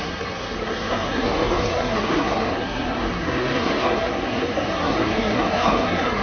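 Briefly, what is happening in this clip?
Excavator-mounted vibratory hammer (vibro sinker) driving steel sheet piles into the ground, over the excavator's running diesel engine: a loud, continuous mechanical drone.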